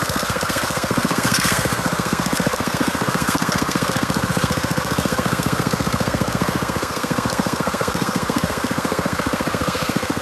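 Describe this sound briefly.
Small engine-driven water pump running steadily, with water rushing through the high banker and a few brief knocks.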